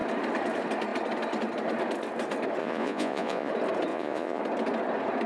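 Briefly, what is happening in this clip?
Miniature park train running along its track: a steady rolling noise with many small, irregular clicks from the wheels on the rails.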